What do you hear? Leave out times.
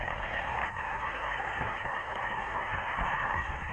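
Muffled underwater sound through a camera's waterproof housing.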